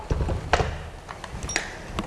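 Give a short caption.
Irregular knocks and clunks of a 3D printer's metal frame being handled and fitted together, the gantry set onto the base, with handling noise between the knocks.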